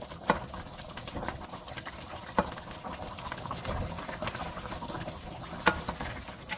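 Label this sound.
simmering sauce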